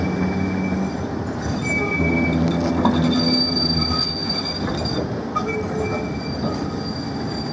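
FVV articulated tram's steel wheels squealing on curved track as it rolls slowly, with a high thin squeal that comes and goes several times over a low running rumble.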